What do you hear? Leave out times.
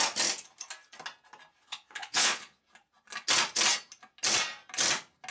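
Pneumatic air chisel hammering in short on-and-off bursts against steel rivets, cutting them out of a steel hub plate riveted to aluminum fan blades: a rapid metal-on-metal chatter that starts and stops many times.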